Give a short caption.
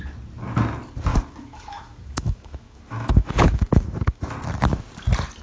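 Bath water sloshing and splashing in irregular surges as someone in a bathtub moves their legs, wearing sneakers and joggers, with a few dull knocks in between.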